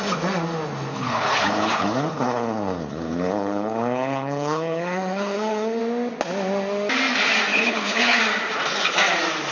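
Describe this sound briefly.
Peugeot 208 rally car's engine revving hard, falling and climbing again and again as the car slides around a tight turn. The tyres skid and squeal on the cobbles.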